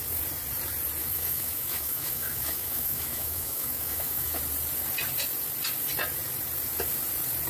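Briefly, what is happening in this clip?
Chicken curry sizzling steadily in a metal pan on a gas stove, with a scattered few short, sharp clicks and knocks.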